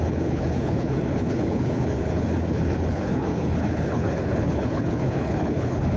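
Vintage R33/R38 New York City subway train running at speed, its wheels on the rails making a steady, loud running noise heard from inside the car.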